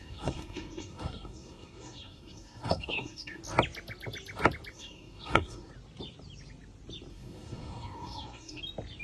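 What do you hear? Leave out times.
Small birds chirping and tweeting throughout.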